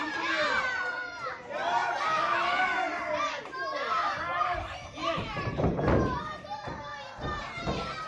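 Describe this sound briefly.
Children in the audience shouting and chattering throughout, with several loud thuds of wrestlers slamming onto the wrestling ring's mat.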